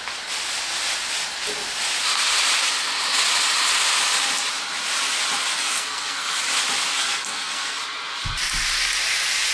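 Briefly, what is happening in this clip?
Water spraying from a hand-held hose nozzle onto potted trees and their mulch.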